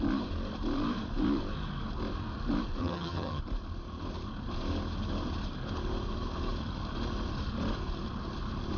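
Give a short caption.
A 450 cc four-stroke single-cylinder enduro motorcycle being ridden off-road, its engine revving up and down as the throttle opens and closes, with short clattering knocks over rough ground.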